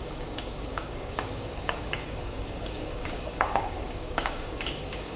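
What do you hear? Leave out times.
Gram-flour-battered bread piece frying in hot oil.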